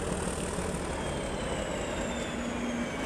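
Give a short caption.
A Class 37 diesel locomotive's English Electric V12 engine running as the locomotive passes.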